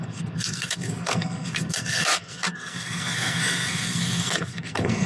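Things being handled and rummaged through by hand: a string of sharp clicks and knocks, the loudest a little over two seconds in, followed by a rustle lasting over a second.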